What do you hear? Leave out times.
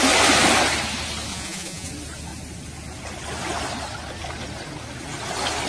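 Small sea waves washing onto a pebbly beach in repeated swells.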